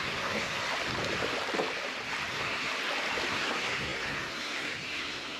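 Mountain bike tyres (29-inch Hutchinson Toro) rolling through shallow water on a flooded track, a steady splashing hiss that eases off near the end as the bike comes out onto dry ground.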